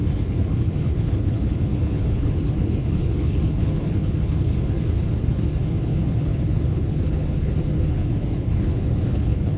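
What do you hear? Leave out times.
Jet airliner cabin noise in flight, heard inside the cabin at a window seat beside the engine: a loud, steady low rumble of engine and airflow.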